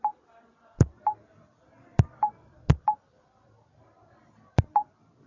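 Five pairs of sharp clicks from a phone's volume buttons, each click followed a quarter second later by a short beep of the phone's volume-change tone.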